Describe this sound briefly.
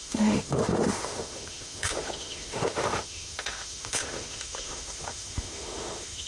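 Scattered clicks and metallic handling noises as the open sights are adjusted and the action of a Seneca Dragon Claw .50 caliber PCP air rifle is worked.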